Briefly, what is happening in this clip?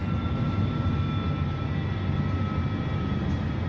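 A 1989 Gillig Phantom transit bus under way, heard from inside the rear of the cabin. Its Detroit Diesel Series 50 inline-four diesel and Voith D863.2 automatic transmission give a steady, loud drone, with faint whining tones above it that drift slightly in pitch.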